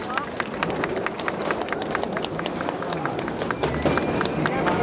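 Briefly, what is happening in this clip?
Car driving around the vertical wooden plank wall of a well of death: its engine running and a rapid, continuous clatter from the wall as the tyres pass over it. Voices are heard over it.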